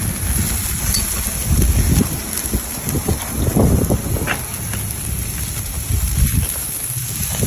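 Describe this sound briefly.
Steaks sizzling on the wire grate of a red oak chunk-wood grill, with a couple of faint crackles from the fire and a low, uneven rumble of wind on the microphone.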